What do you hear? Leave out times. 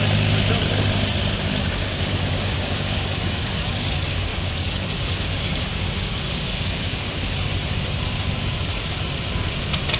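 Vintage farm tractors driving past one after another, their engines running steadily.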